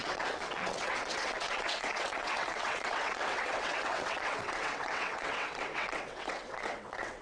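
Audience applauding, many hands clapping together, thinning out and dying away near the end.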